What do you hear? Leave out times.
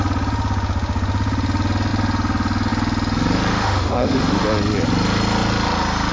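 Vehicle engine running as it climbs a rough dirt trail, its pitch rising and falling with the throttle.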